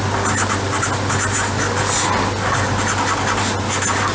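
Marker pen writing on paper: faint, irregular scratchy strokes, over a faint steady low hum.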